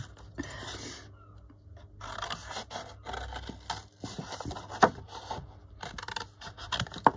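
Hairdressing scissors cutting through a sheet of stamped paper, in several stretches of snipping and paper rustling with a few sharp clicks of the blades.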